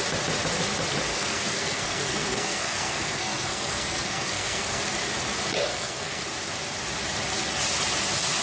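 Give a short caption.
Spice paste sizzling in hot oil in a metal karahi while a wooden spoon stirs it.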